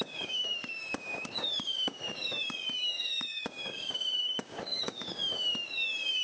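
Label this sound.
fireworks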